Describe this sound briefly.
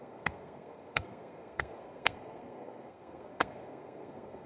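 Wooden baton striking the spine of a Bark River Mini Aurora knife driven into the top of an upright log to split it.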